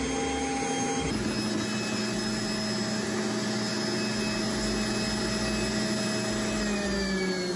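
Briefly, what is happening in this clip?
Electric juicer motor running steadily as pieces of ginger are fed through, its pitch dipping under the load and recovering several times.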